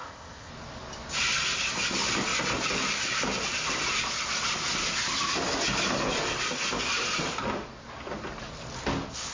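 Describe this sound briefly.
Commercial pre-rinse spray nozzle jetting water onto plastic kitchenware in a steel sink.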